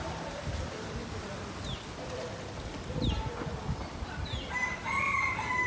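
A rooster crowing once, starting about four and a half seconds in and held for over a second. Before it comes a dull thump, with a few short high chirps of small birds.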